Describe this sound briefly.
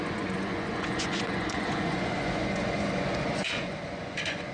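Butter sizzling in a hot stainless steel pot.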